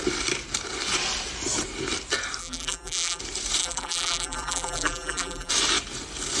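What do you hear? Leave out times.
Close-miked biting and chewing of soft, powdery packed shaved ice: dense, irregular crunching and crackling.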